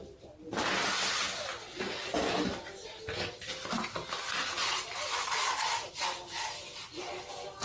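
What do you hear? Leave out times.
Paper scrolls rustling and crinkling in irregular bursts as they are handled, unrolled and rolled up again by hand.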